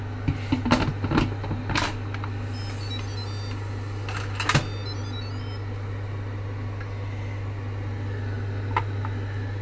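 Electric pressure cooker lid being set on and closed, with several clicks and knocks in the first two seconds and another near five seconds. Two short runs of high beeps sound around three and five seconds, over a steady low hum.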